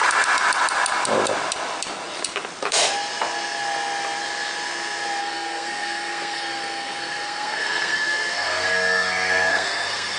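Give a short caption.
Homemade metal lathe's spindle running.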